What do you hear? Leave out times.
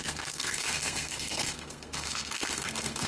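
Trading-card pack wrapper crinkling and rustling in the hands.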